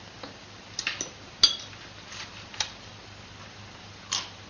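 Cutlery clinking against plates during a meal: about half a dozen scattered, sharp clinks, the loudest about one and a half seconds in, over a faint steady hum.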